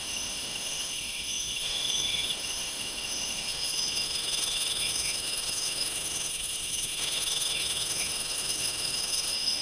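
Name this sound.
owl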